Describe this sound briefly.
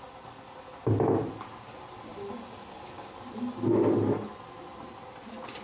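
Two short clunks from a black spatula knocking and scraping in a stainless steel frying pan while beef in chilli paste is stirred.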